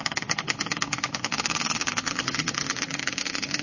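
ATV engine running and revving up as the quad pulls away, its pitch rising about halfway through.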